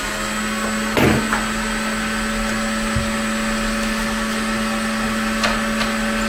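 Heat gun for bending acrylic tubing switched on: its fan motor rises in pitch as it spins up, then runs with a steady hum and whine. A sharp knock about a second in and a lighter click later on.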